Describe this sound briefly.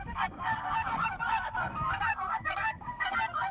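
A huge flock of geese calling overhead: a dense, unbroken chorus of many overlapping high honks and yelps.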